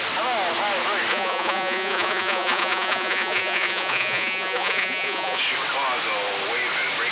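CB radio speaker on channel 28 receiving long-distance skip: steady band static and hiss with faint, garbled voices coming through underneath. A steady buzzing tone runs from about half a second in for about three seconds.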